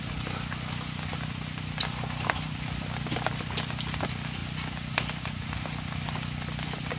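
Rain with scattered drops dripping and ticking at irregular intervals, over a steady low hum.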